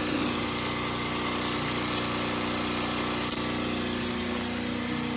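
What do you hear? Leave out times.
A small motor or engine running steadily in the background, a constant low hum.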